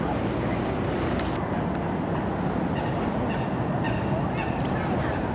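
Geese honking, a run of short calls about two a second that starts partway through, over a steady loud outdoor rush.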